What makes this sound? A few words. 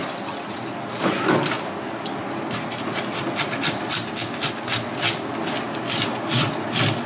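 fish scaler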